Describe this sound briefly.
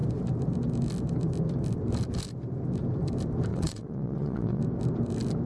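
Steady engine and tyre noise of a car being driven, heard from inside the cabin, with a few short knocks from bumps in the road.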